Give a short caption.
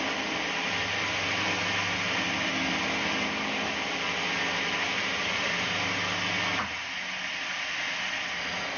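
Milling machine running and cutting an aluminium plate: a steady machining noise with a high hiss over several steady motor tones.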